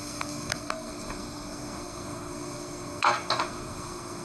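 Kitchenware handled during cooking: two sharp clinks close together about a second in, then a short scraping rattle about three seconds in, over a low steady hum.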